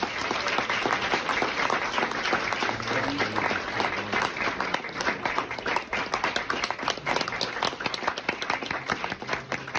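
Small audience applauding, starting suddenly, with one pair of hands clapping close to the microphone.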